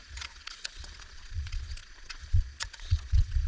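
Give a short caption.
Deep fresh snow crunching as a person digs and pushes a heavy overnight snow load off a sagging tent.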